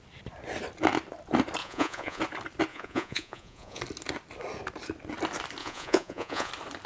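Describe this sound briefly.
Close-up eating sounds: crisp, crunchy chewing of kimchi, broken by a few louder slurps of noodle-soup broth drunk from the bowl.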